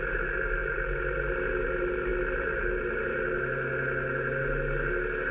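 New Holland TM155 tractor's six-cylinder diesel engine running steadily while pulling a plough through the field.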